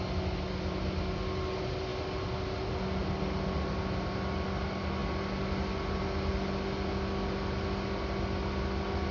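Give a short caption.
Seibu 4000 series electric train running, heard inside the passenger car: steady wheel-and-track rumble with a motor whine that slowly rises in pitch.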